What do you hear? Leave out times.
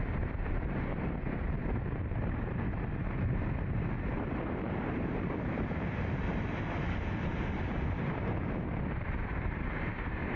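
Steady wind noise buffeting the microphone over the running engine and road noise of a motorcycle being ridden.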